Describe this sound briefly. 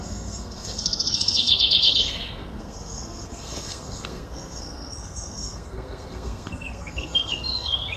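Wild birds singing.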